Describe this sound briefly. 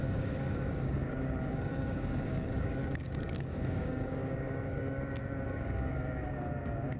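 Formula 1 tunnel boat's racing outboard engine running at high revs, heard on board as a loud, steady high-pitched note over wind and water noise.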